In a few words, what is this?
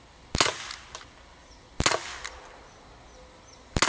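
BB pistol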